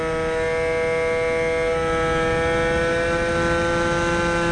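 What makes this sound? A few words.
RC plane motor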